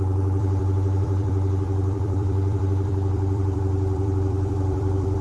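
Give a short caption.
Dodge Challenger T/A's V8 idling steadily through its exhaust shortly after a cold start, a deep, even burble.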